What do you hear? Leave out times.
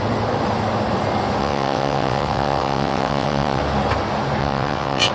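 Cessna 208 Caravan's Pratt & Whitney Canada PT6 turboprop engine and propeller, heard from inside the cockpit during landing, a loud steady drone with rushing air.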